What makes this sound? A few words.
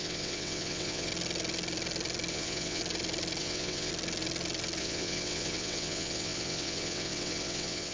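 engine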